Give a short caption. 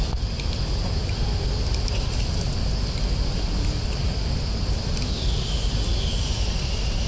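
Insects shrilling steadily.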